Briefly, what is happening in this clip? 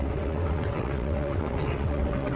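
Toshiba escalator running: a steady rumble from the moving steps, with a constant hum and scattered light clicks.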